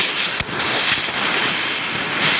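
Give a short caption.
Wind rushing over the microphone, swelling and easing.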